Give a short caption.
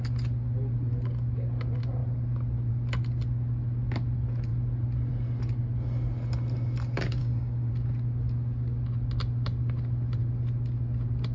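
Scattered small clicks and taps of a precision screwdriver and tiny screws against the aluminium laptop chassis and logic board during disassembly.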